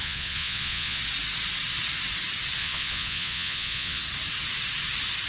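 Two fillet steaks frying in a camping frying pan over a gas canister stove: a steady sizzling hiss with a low rumble under it.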